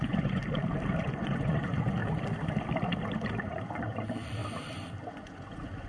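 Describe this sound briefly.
Scuba diver breathing through a regulator underwater.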